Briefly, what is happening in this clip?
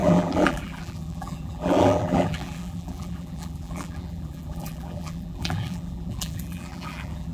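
Kitchen food-preparation handling sounds.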